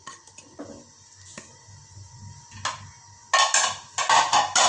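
Kitchen dish handling: a few light clicks, then, about three and a half seconds in, a quick run of four or five loud scraping clatters of a plate and utensils over an aluminium pressure cooker.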